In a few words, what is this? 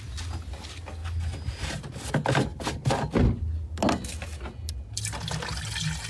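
pouring liquid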